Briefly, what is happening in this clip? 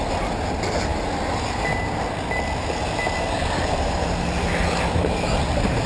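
1/8-scale electric RC off-road buggies running on the track: a steady whir of motors and tyres with a faint high whine that comes and goes, and a few short knocks.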